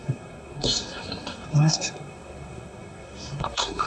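A few faint, sharp clicks from a computer being worked by hand, scattered over near silence: one about a second in, a small cluster around two seconds, and two close together near the end.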